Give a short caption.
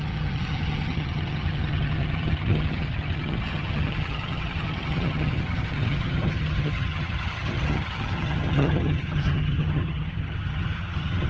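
Renault 651 tractor's diesel engine running as it tows a field roller, coming closer and growing louder.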